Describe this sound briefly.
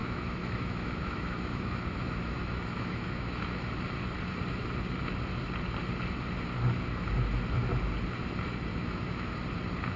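Steady, faint rushing of a river in flood.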